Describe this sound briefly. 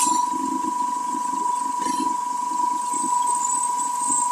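Battery-powered motor and boost-converter rig running: a steady high-pitched electrical whine over a low hum, with a few faint clicks of test leads being handled.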